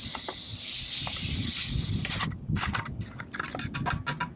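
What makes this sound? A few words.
garden sprayer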